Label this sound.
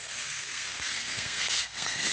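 handling noise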